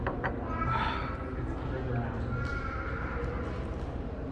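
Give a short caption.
Indistinct voices of other people in a large, echoing hall over a steady low hum.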